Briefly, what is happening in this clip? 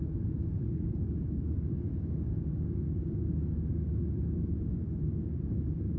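Boeing 737-700 heard from inside the cabin on its takeoff roll and liftoff: its CFM56-7B engines at takeoff power make a loud, steady rumble.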